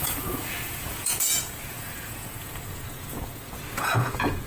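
A slotted metal spatula clinking as a cooked paratha is lifted off the iron griddle onto a plate: a light tap, then one sharp clink with a short ring about a second in. Faint handling sounds follow near the end.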